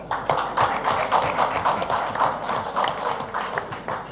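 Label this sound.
applause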